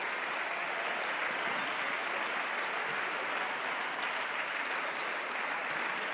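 Spectators applauding steadily, many hands clapping at once.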